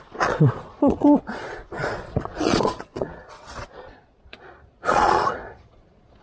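A person breathing hard in short gasps and sighs, with a couple of brief voiced grunts and one longer exhale about four and a half seconds in, from the exertion of scrambling up steep rock by hand.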